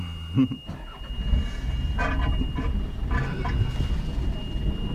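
A short low chuckle, then a steady low engine-like rumble from about a second in, under a thin, steady high tone.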